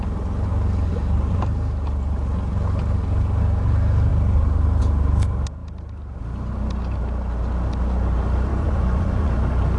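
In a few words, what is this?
boat motor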